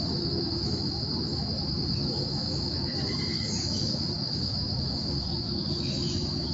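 Steady, high-pitched chorus of insects such as crickets in the woods, a continuous even drone, with a few faint chirps over it.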